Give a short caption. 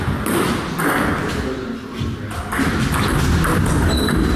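Table tennis balls clicking off bats and the table in a run of rallies, the hits coming in quick irregular series with pauses between points.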